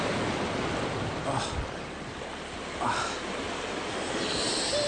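Ocean surf washing against the shore, a steady rush of water noise. Near the end a short wavering tone starts up.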